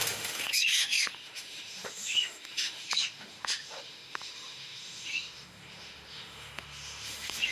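Budgerigars in a wire cage giving short, high chirps every second or so, with a flurry of wing-flapping about a second in and light clicks.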